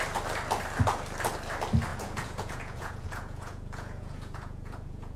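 Audience applauding, the clapping thinning out and fading away over the last couple of seconds.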